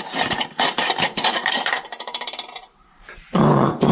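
A speaker LED bulb being unscrewed from a ceiling light socket: a quick run of plastic clicks and scraping as it turns out of the fitting. Near the end come two louder, dull sounds.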